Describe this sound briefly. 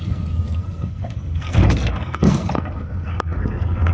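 Car cabin noise while driving on a rough mountain road: a steady low rumble from the engine and tyres, with scattered rattles and clicks inside the car.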